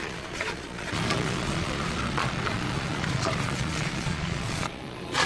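Plastic fan blade and grille scrubbed with a sponge in a basin of soapy water: sloshing and rubbing with scattered light plastic knocks, over a steady low hum. Near the end the background changes abruptly and two sharp clicks follow.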